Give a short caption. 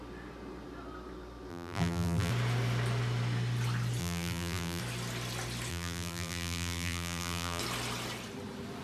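Panda PAN56MGW2 portable washing machine filling: water running into the tub over a steady low hum.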